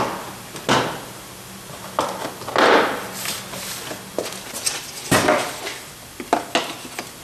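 Plastic trim moldings being pressed and snapped onto a 2016 GMC Terrain's plastic rear bumper cover: a series of short, sharp clicks and knocks at irregular intervals, the loudest about two and a half seconds in.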